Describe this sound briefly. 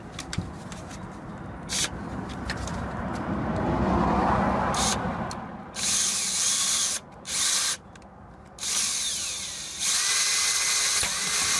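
Bosch cordless drill-driver running a wheel bolt into a car's hub, started and stopped in several short bursts as the bolt tightens, until the screwdriver bit's shank snaps off.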